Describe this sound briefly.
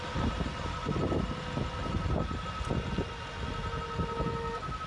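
Cummins turbo-diesel straight-six of a 2008 Sterling Bullet 5500 bucket truck running steadily with the PTO engaged. A steady whine from the PTO-driven hydraulics comes in over it in two long stretches as the boom is operated, with a few scattered knocks.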